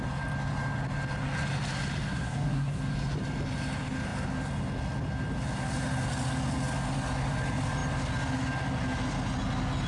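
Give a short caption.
EMD diesel-electric freight locomotives (an Illinois Central SD70 leading SD70, SD60 and GP38-2 units) pass with their engines running.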